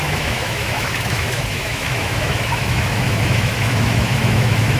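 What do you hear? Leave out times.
Shallow river water running over rocks, a steady rush.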